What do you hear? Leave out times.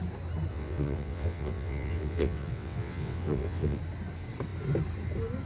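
Pedal boat under way: a steady low rumble from its pedal drive and paddle wheel in the water, with a few sharp knocks.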